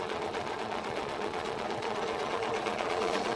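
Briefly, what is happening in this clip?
Overlock machine (serger), its left needle removed for edge finishing, running steadily as it stitches and trims the edge of fine fabric backed with fusible interfacing.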